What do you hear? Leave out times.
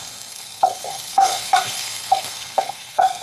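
Chopped okra sizzling in a frying pan while a wooden spatula stirs it, knocking and scraping against the pan.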